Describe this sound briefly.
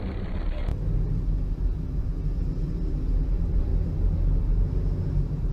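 Steady low rumble of a car's engine and tyres heard from inside the moving car.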